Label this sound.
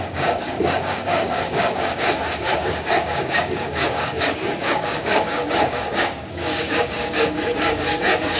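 handsaw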